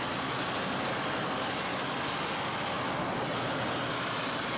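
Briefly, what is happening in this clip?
Antique tractor engines idling steadily, with a dense, even din over them.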